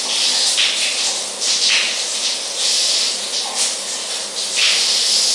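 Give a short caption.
Shower running: a steady hiss of water spray, with many brief splashes and an unevenly rising and falling level.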